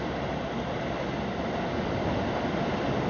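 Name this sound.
background noise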